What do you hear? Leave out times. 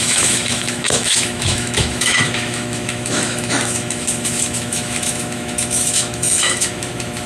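Scattered light clicks, clinks and knocks of objects being handled, over a steady low hum.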